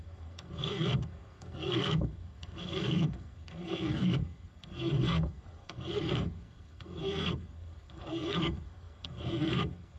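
A flat file rasping down the rakers (depth gauges) of a chainsaw chain in slow, even strokes, about one a second and around eleven in all. The rakers are being lowered because they were left far too high for the chain to cut.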